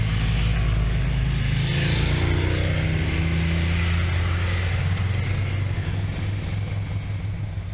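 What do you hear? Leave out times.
Motorcycle engine running under way, heard from the rider's own bike.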